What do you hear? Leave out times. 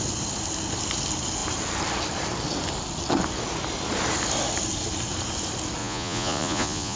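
Chicken sizzling in a stainless-steel frying pan on a Kelly Kettle hobo stove, a steady hiss, with the small wood fire beneath crackling now and then.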